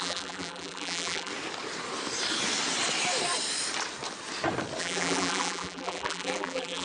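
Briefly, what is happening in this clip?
Ice hockey skates scraping and carving across an outdoor rink, with sharp clacks of sticks and puck against the ice and boards. Players' shouts rise over it several times.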